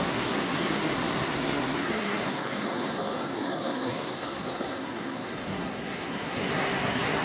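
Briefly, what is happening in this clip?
Lake Michigan waves washing in through slush ice onto a frozen shore, swelling and easing in three long surges.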